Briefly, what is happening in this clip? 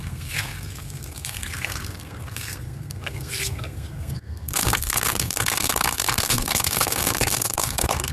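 Car tyres slowly rolling over and crushing objects in a run of short clips (squeezable toys, a tray of quail eggs, a liquid-filled rubber toy), with crackling and crunching that stops and starts abruptly at each cut.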